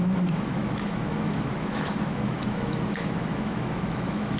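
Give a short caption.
Wet chewing and squishing mouth sounds of someone eating soft, fatty braised pork leg (pata tim), with scattered light clicks, over a steady low hum.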